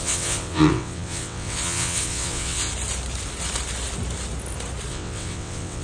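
Rustling and crackling of long grass stems as they are pressed and tucked into a thatched roof by hand, with a brief low vocal sound about half a second in.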